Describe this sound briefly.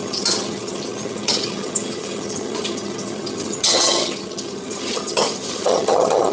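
A metal utensil scraping and clanging against a steel wok as food is stir-fried and sizzles.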